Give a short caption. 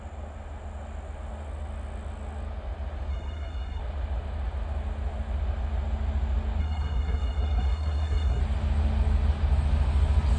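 Freight train hauled by a twin-section diesel locomotive approaching and passing.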